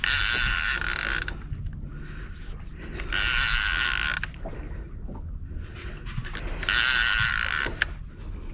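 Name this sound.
fishing reel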